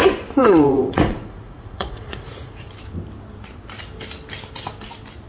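Tarot cards being handled and laid down on a table: a sharp tap just over half a second in, then a run of faint light clicks and rustles. A voice is heard briefly at the start.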